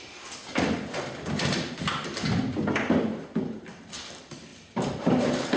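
A dog rummaging through a pile of plastic bags and cardboard: irregular rustling, knocks and scuffing, coming in short uneven bursts.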